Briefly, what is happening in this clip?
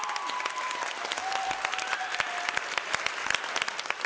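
An audience clapping steadily.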